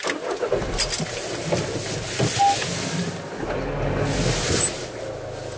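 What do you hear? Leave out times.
Handling sounds inside a car being readied to move off: scattered clicks and knocks over a faint low rumble that comes and goes.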